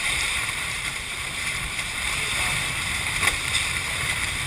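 Steady rush and hiss of water streaming past the hulls of a Hobie 21SE catamaran under sail, with low wind buffeting on the microphone. A brief click a little under three and a half seconds in.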